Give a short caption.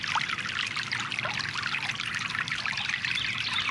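Shallow brook babbling over rocks: a steady, bubbling trickle of running water.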